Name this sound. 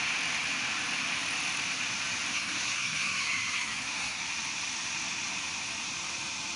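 combine harvester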